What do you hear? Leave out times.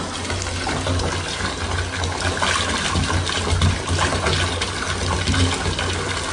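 Bathtub tap running, a steady rush of water pouring into a partly filled tub with a low rumble underneath.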